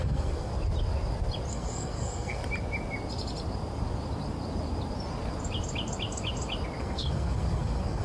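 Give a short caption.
Small songbirds calling in a winter forest: scattered short high chirps.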